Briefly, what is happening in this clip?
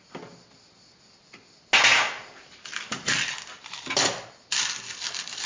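A spanner and steel nuts and bolts clinking against the 2 mm steel angle-bar legs of a table-saw stand as they are bolted on.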